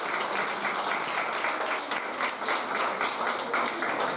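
A small group of people applauding, a dense patter of many hands clapping.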